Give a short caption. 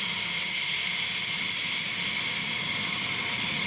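F-16 fighter jets taxiing, each single turbofan engine at taxi power making a steady high-pitched whine over a constant rumble.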